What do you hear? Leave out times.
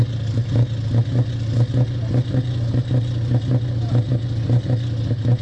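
Truck diesel engine running steadily at one constant speed, heard close to its side-exit exhaust pipe, without revving up or down.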